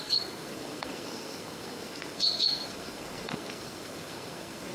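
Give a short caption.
A bird calling.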